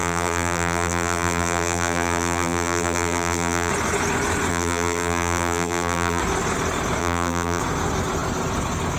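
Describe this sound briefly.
Ford CF8000 truck engine idling steadily.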